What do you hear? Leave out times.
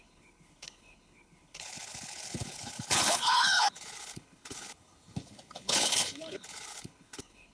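Footballs being struck on a grass training pitch: short sharp thuds from kicks and passes.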